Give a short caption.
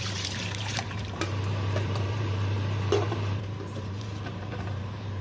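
Nespresso Krups Inissia coffee machine's pump running with a steady hum, pushing descaling solution through the machine so that it trickles from the spout into a container.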